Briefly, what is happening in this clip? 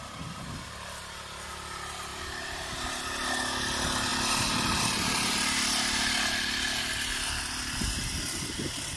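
Small petrol engine of a motorized backpack crop sprayer running steadily at a constant speed.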